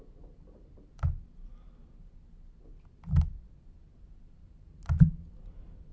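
Four separate computer mouse clicks, spaced one to two seconds apart, over faint room noise.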